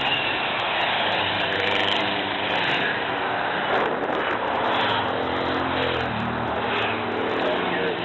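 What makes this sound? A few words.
motorcycle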